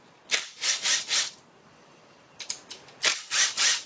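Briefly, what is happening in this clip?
Cordless Makita impact driver backing out bolts on the front of a Honda K24 engine's timing-chain area.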